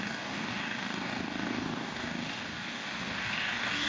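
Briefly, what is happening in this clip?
Eurocopter EC135 helicopter with twin turboshaft engines hovering low and settling onto a helipad: a steady turbine and fenestron whine over a heavy rotor beat.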